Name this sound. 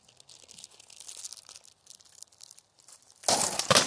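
sword blows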